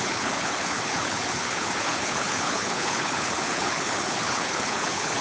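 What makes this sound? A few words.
river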